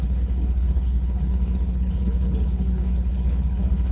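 A boat's engine running steadily, a low, even drone heard from inside the passenger cabin.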